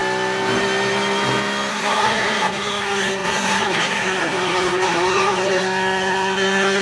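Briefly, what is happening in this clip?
Porsche 992 GT3 Cup race car's naturally aspirated 4.0-litre flat-six, heard from inside the cockpit at high revs on a flat-out lap.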